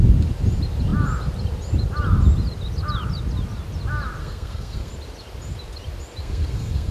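A bird calls four times, about a second apart, with faint high chirps of small birds scattered throughout. A low rumble of wind on the microphone runs underneath.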